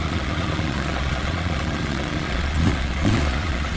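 Eight-wheeled amphibious ATV engine idling steadily, with a brief louder swell about three seconds in.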